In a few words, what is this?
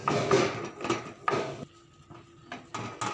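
spatula stirring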